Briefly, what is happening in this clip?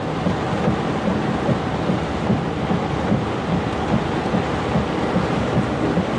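Heavy thunderstorm rain pelting the windshield and roof of a vehicle, heard from inside the cab as a loud, steady, dense patter.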